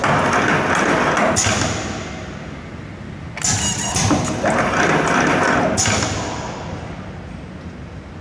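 Pneumatic wrap-around cable labelling machine working through two labelling cycles. Each cycle opens with a sharp clack, runs a second or two of rattling mechanical noise, and closes with another clack. The second cycle starts a little under three and a half seconds in.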